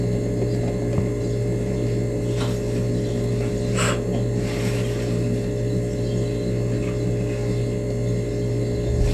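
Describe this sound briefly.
Steady electrical hum with a few faint, isolated clicks.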